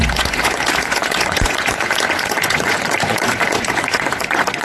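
Stadium audience applauding: dense, steady clapping from the crowd in the stands.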